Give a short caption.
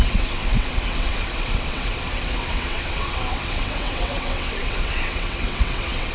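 Aviary ambience: faint bird chirps over a steady background hum and distant murmur.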